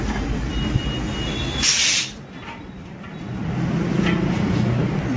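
A short, loud hiss of compressed air, about half a second long, a little over one and a half seconds in, over a steady low rumble that stops when the hiss begins and builds back up later.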